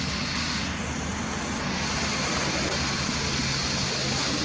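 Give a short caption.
Steady background rumble and hiss with a low, steady hum underneath, outdoors under open sky.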